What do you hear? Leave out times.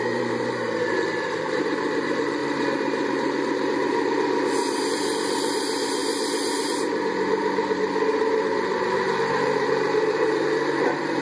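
A heavy-equipment diesel engine running steadily, its pitch wavering slightly now and then.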